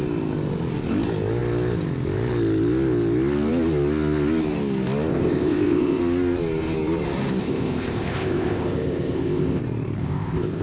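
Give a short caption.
1996 Honda XR100R's single-cylinder four-stroke engine at race throttle, heard from on the bike, its revs climbing and dropping over and over as the rider accelerates and backs off around the track.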